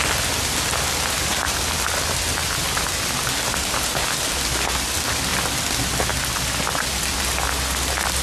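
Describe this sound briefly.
Steady rain in a forest, with single heavy drops striking an umbrella overhead.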